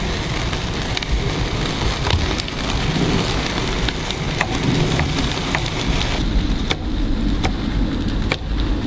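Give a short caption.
A wood fire crackling over a steady hiss, with scattered knocks of a knife on a wooden cutting board as garlic is chopped.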